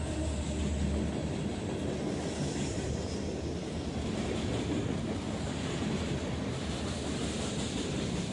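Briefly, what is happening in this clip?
EMD SD40-2 diesel locomotive passing close by.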